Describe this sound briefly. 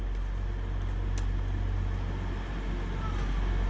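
Grand Central Class 180 Adelante diesel multiple unit running past on the through line.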